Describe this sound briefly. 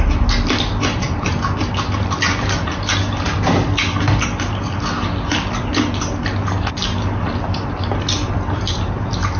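Close-miked eating sounds of two people eating rice and meat with their hands: wet chewing, lip smacking and many small clicks, over a steady low hum.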